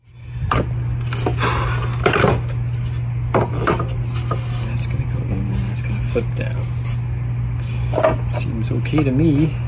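Pine floor boards handled on a wooden workbench: several sharp wooden knocks, the loudest two in quick succession about two seconds in, over a steady low hum. A man mutters near the end.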